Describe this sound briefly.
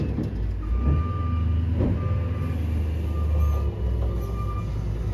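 Diesel engines of a Case wheel loader and a Loadmaster rear-loader garbage truck running, the engine pitch rising and falling as the loader works.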